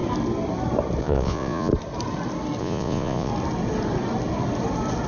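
Meat sizzling on a grill, a steady sizzle, with a few sharp clinks between one and two seconds in.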